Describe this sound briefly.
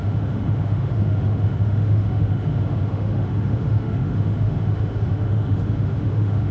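Steady low background rumble and hum, unchanging throughout, with no distinct events.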